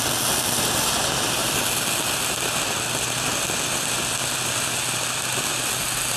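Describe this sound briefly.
Butane micro torch flame hissing steadily against blue cheese, which sizzles and bubbles as it melts.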